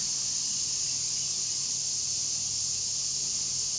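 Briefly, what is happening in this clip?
Steady, high-pitched chorus of insects buzzing.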